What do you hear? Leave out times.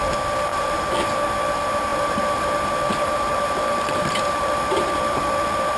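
Small electric pump running steadily with a constant whine, pumping wort through a plate chiller as the last of the wort is drawn from the kettle.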